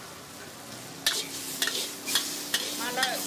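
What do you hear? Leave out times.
A metal spatula and ladle scraping and knocking against a large wok as meat and greens are stir-fried over a wood fire, with a steady sizzle underneath.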